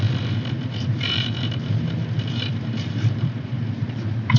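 Steady low rumble of a car heard from inside the cabin, with two short clicks near the end.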